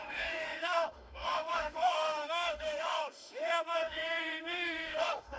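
Masked Fetzen carnival figures calling out in high falsetto voices, the disguised voice they use to tease onlookers. The calls come in long strings with brief breaks, at times overlapping.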